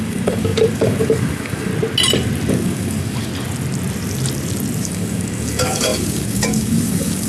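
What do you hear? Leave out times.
Plants being watered: a steady spray of water hissing onto soil and leaves, with a few short clicks and knocks along the way.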